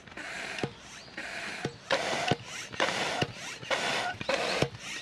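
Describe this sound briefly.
Hand pump inflating an air tent's beams: a whoosh of rushing air with each stroke.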